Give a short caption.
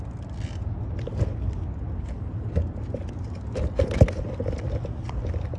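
A bicycle being ridden: a steady low rumble of tyres and wind on the handlebar-held phone's microphone, with several sharp knocks and rattles from the bike, perhaps over bumps in the path.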